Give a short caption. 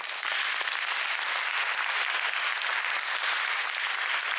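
Audience applause.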